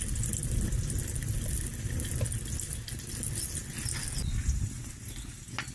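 An egg frying in oil in a pan over a wood fire, sizzling steadily over a low rumble. The sizzle thins out about two-thirds of the way in, and a couple of sharp crackles from the fire follow.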